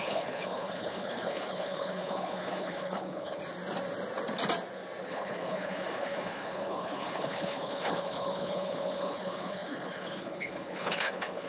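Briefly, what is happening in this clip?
Komatsu hydraulic excavators' diesel engines running steadily as they dig and move wet soil, with a few sharp knocks spread through.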